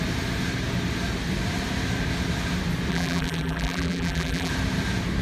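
Large coin-laundry tumble dryer running, its drum turning over a load of thick comforters: a steady mechanical rumble with a low hum.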